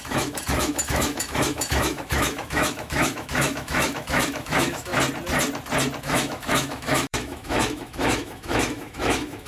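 Old Ruston single-cylinder horizontal diesel engine running steadily after starting, with an even, heavy beat of firing strokes about three a second.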